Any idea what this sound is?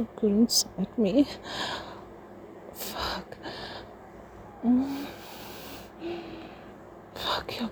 Sound effects > Human sounds and actions
Female encouraging man
Man, talk, woman